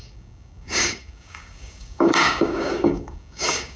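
Hand tools and engine parts being handled: a short scrape about a second in, then a sharp clack a little after two seconds with a quick rattle of knocks after it, and another short scrape near the end.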